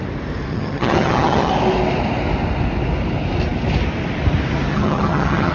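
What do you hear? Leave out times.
Road traffic noise on a highway bridge.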